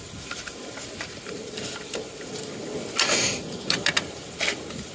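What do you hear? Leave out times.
Scattered light metallic clicks and knocks as an alternator is worked and pried out of its tight mounting bracket.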